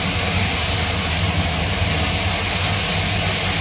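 Shrimp and vegetables sizzling in a frying pan, a steady soft hiss over a steady low hum.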